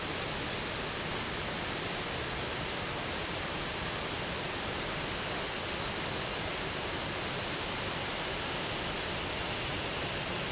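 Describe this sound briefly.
River rapids: whitewater rushing steadily over rock ledges, an even, unbroken wash of water noise.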